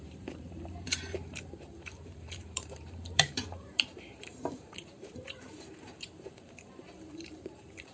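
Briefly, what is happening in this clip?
A person chewing and biting mouthfuls of gobhi paratha, with many small mouth clicks and smacks throughout.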